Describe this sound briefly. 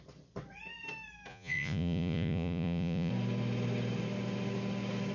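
Microwave oven being started: a thump, three short keypad beeps.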